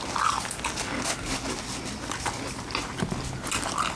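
A person biting into and chewing a fast-food burger: a string of small mouth clicks and smacks, the loudest a little before the end.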